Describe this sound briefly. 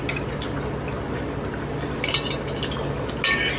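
Metal spoon and fork scraping and clinking against a ceramic plate while eating: a handful of irregular sharp clinks.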